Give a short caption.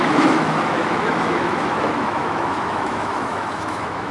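A road vehicle passing and fading away, leaving a steady hum of city street noise.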